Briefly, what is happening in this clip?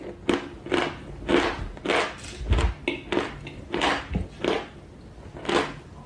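Close-up chewing of dry chalk.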